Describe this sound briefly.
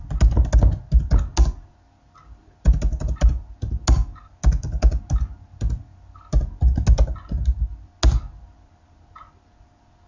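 Computer keyboard typing in quick bursts of keystrokes with short pauses between them.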